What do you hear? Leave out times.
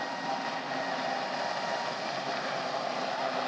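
Westland Sea King helicopter hovering: a steady, loud rush of rotor and twin-turbine noise with a faint steady whine through it.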